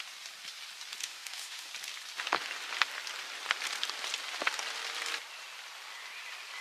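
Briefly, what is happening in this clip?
Rain falling.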